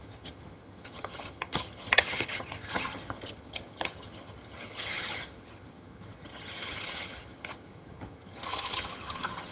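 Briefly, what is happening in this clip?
Pages of a thick handmade junk journal of vintage paper and fabric being turned and handled: dry rustling and crinkling of old paper in short spells with quiet gaps between.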